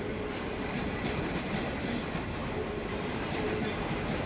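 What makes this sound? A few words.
freight train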